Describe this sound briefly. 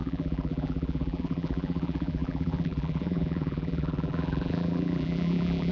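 Dirt bike engine running under varying throttle on a trail ride, its pitch rising and falling.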